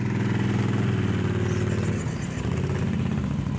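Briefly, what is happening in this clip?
ATV engines running and revving as the quads ride past, the pitch rising and falling again and again.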